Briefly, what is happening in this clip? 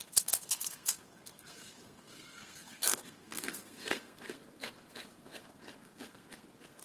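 Crisp, hollow panipuri (golgappa) shells being cracked and crunched in the mouth, filled with spiced water.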